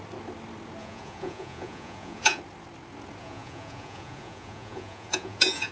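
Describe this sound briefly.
Spatula tapping and scraping on a flat griddle pan (tawa) while a roti is pressed and turned: irregular sharp clicks, a dozen or more, some in quick pairs or clusters.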